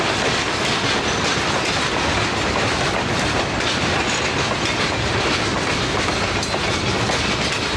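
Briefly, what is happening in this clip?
Freight train's tank cars and boxcars rolling slowly past, their steel wheels clicking steadily over the rail joints with the rumble of the cars.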